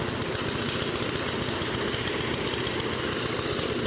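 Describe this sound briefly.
An engine running steadily at an even speed, loud and unchanging.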